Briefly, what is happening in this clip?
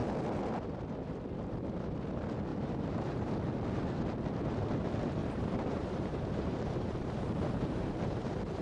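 Strong wind buffeting the camera microphone: a loud, steady rush with a heavy low rumble.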